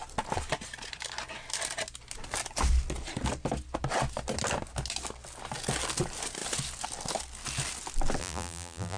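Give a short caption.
Cardboard trading-card hobby boxes being torn open and wrapped card packs pulled out and handled: a steady run of tearing, crinkling and rustling with sharp clicks. There are three dull thumps as boxes are set down.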